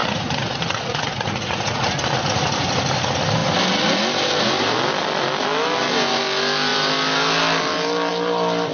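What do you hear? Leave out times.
Chevy II Nova drag car doing a burnout.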